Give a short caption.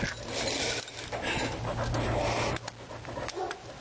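Dogs moving about against the microphone: fur brushing and rubbing on it, with scuffs and bumps.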